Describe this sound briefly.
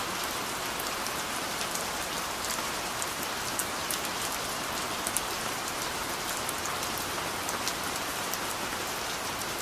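Steady rain: an even hiss with many small, sharp drop ticks scattered through it.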